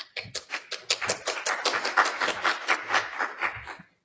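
Small audience applauding, the individual claps distinct.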